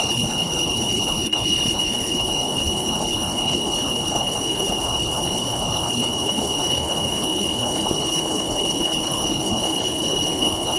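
Cessna 172's engine and propeller at full takeoff power during a touch-and-go takeoff roll and lift-off, heard in the cockpit as a steady engine roar with a high whine.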